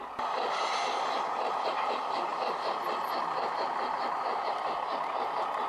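Garden-railway model train running past close by: a steady rolling rumble with a regular light beat of about three a second, coming in suddenly about half a second in.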